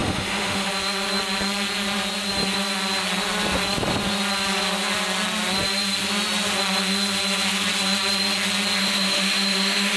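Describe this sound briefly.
Electric motors and propellers of a multirotor camera drone running steadily in flight, a buzzing hum with a faint high whine above it; the pitch swells and dips several times as the motors change speed.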